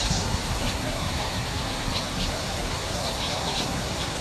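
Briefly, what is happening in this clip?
Small birds chirping outdoors.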